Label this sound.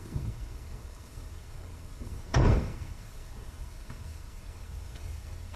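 truck engine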